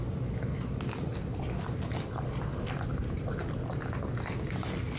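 Renascence Bulldogge puppy chewing and biting on a raw whole tilapia: faint, irregular wet clicks and crunches of teeth on fish and bone. A louder rustling noise comes right at the end.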